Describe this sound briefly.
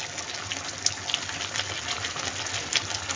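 Thick ground masala paste frying in oil in a steel kadai, sizzling faintly and bubbling with many small pops and spits.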